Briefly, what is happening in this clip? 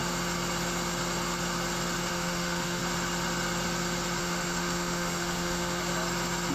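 Steady, unchanging machine hum of a fishing boat's engine-driven hydraulics running the power block that hauls the net up for stacking.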